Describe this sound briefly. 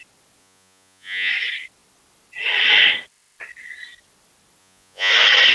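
A man's breathing under exertion as he swings a weighted stick: short, faint, hissy breaths in and out, about eight of them at uneven intervals.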